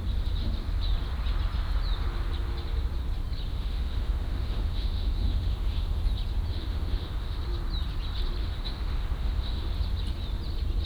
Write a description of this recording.
In the woods, Sound of the waves